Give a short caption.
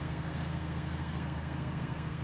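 Fendt 942 Vario tractor's diesel engine running steadily under load while pulling an 8-metre Kuhn HR 8040 rotary power harrow through the soil, with a higher whine layered over the engine's deep hum.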